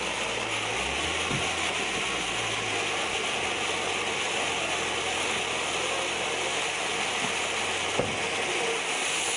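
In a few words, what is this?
firework fountain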